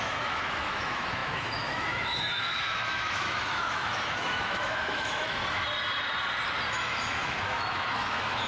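Steady din of many indistinct voices with frequent dull thuds.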